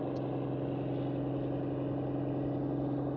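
Express passenger boat's diesel engines running steadily at cruising speed: a constant deep drone over the rush of water along the hull. A few faint clicks come just under half a second in.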